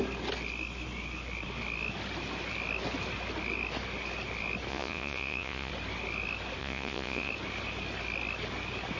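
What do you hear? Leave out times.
A chorus of frogs calling steadily, a high pulsing trill repeating over and over without pause, over a low steady hum.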